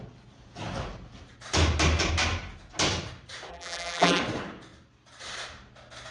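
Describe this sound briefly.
Irregular knocks, taps and clatter of hand work on a stripped wooden ceiling frame from a stepladder during renovation, with a faint steady low hum underneath.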